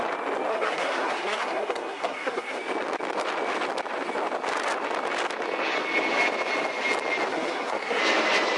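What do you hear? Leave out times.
Twin-engine jet airliner passing low overhead: a loud, steady jet roar.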